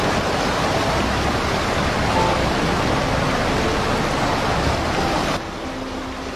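Fast river rushing over rapids, a steady hiss of running water; it drops suddenly to a quieter wash of water near the end.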